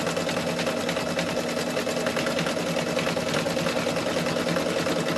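Brother 6700D Quattro 2 embroidery machine stitching steadily: a fast, even run of needle strokes over a steady motor hum as it sews a red rayon bean stitch, going back and forth over the same line.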